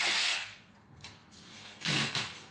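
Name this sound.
masking paper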